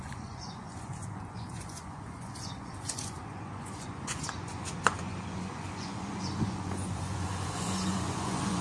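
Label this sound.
ambience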